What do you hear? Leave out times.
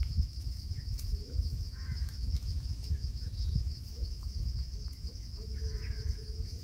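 Steady, unbroken high-pitched drone of insects in forest, over a low rumbling noise.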